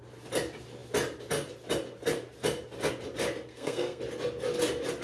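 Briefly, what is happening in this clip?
Handheld drum auger at work in a tub's overflow and drain pipe: the steel snake cable rattling, scraping and knocking irregularly as it is turned and fed, trying to find its way past the bend into the drain.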